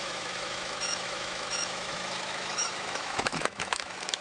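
Car engine idling steadily as the tyre rolls onto a white plush toy dog. A quick cluster of sharp cracks and crunches comes about three and a half seconds in as the toy is crushed under the wheel.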